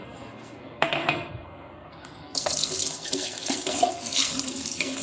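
Tap water running hard into a stainless steel kitchen sink and splashing over a steel bowl, starting suddenly about halfway through. About a second in there is a short clatter.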